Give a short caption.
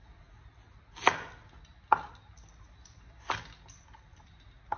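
A steel cleaver slicing through carrot rounds and striking a wooden chopping board.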